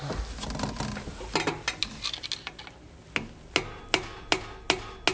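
Metal-on-metal taps of a hammer on a small screwdriver, driving a new rear driveshaft support bearing down onto the BMW X3/X4 driveshaft without a press. Handling noise as the shaft is turned comes first; about halfway through, steady sharp taps start, roughly three a second.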